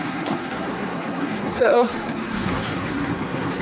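Sailboat's inboard engine idling steadily, a low even running sound.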